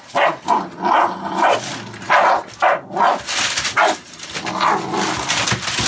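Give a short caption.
American Staffordshire bully puppies play-barking while they wrestle.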